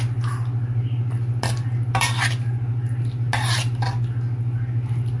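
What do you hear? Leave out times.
A spoon scraping and knocking against a metal wok while cooked pork and opo in broth are stirred: about six separate strokes at uneven intervals. A steady low hum runs underneath.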